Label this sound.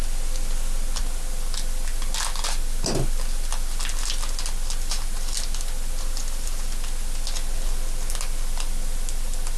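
foil wrapper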